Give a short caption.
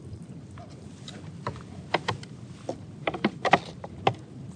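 Freshly boiled water poured from a Jetboil cooking cup into a small container: a faint, steady trickle.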